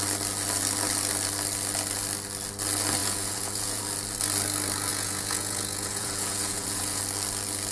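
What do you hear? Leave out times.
High-voltage transformer buzzing steadily as electricity arcs from a probe into a wooden bowl, crackling and sizzling as it burns branching fractal (Lichtenberg) patterns into the wood.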